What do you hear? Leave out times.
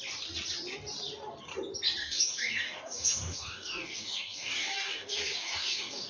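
A flock of house sparrows chirping, many short calls overlapping without a break, with scattered clicks and brief wing flutters among them.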